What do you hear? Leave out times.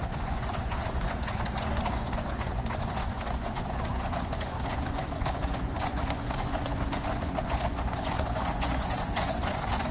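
Hooves of a column of cavalry horses clip-clopping on the tarmac road, many overlapping hoofbeats in a dense, continuous patter as the column approaches.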